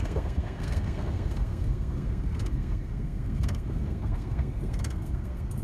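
Car driving on a gravel road, heard from inside the cabin: a steady low rumble of tyres and engine, with scattered short clicks and knocks.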